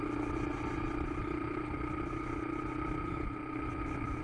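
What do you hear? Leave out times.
Motorcycle engine running steadily while riding along a road, picked up by a camera mounted on the bike, with a steady hum of road and wind noise.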